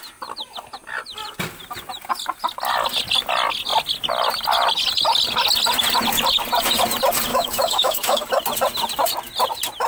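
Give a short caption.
A brood of native and Silkie chicken chicks cheeping in a dense, rapid chorus of short high calls.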